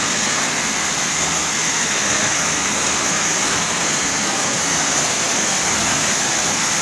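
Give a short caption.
Torrential summer rain pouring down in a steady, even hiss.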